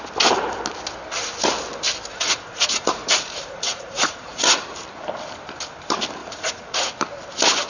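Tennis ball struck hard with a racket three times, about three seconds apart, in a baseline rally on a clay court, with fainter hits and ball bounces from the far end in between. Shoes scuff on the clay between strokes.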